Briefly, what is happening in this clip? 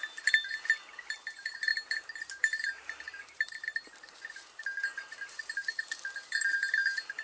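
Small metal bell on a hunting hound jingling steadily, a continuous rattle of bright tinkles while the dog works through the scrub.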